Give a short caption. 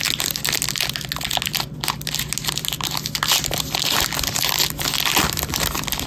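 Paper trading-card pack wrapper, in the old wax-paper style, being torn open and crinkled by hand.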